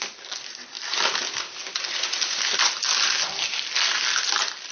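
Cellophane shrink-wrap being peeled off a stack of cardboard game tiles by hand: continuous dense crackling, with sharper crackles throughout.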